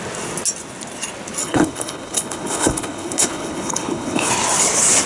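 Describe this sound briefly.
Glass clinks and light knocks from a sake bottle and small cups being handled on a table.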